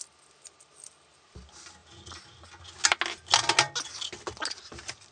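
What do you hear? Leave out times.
Hand-dismantling of a bench drill: metal parts and tools clinking and clicking, with screws and a screwdriver working on the pulley, wiring and feed-handle hub.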